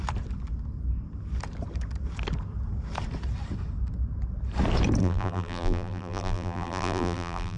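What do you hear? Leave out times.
Handling noise in a fishing kayak while a baitcasting reel is worked: a steady low rumble with scattered light clicks.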